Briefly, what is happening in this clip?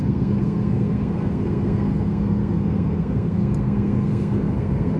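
Cabin noise of a Boeing 737 MAX 8 taxiing, its CFM LEAP-1B engines running at taxi power.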